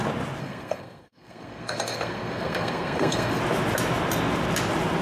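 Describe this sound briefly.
Light metallic clicks and ticks from a motorcycle chain breaker tool and a combination wrench, worked on the chain to press out a master-link rivet. The clicks are scattered.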